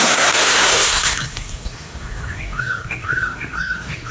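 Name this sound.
pouring water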